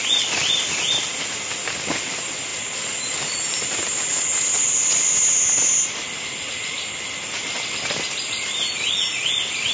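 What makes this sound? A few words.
insects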